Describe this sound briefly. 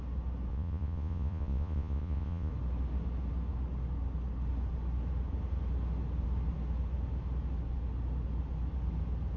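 Steady low rumble of road, tyre and engine noise inside a van's cabin while it cruises at motorway speed.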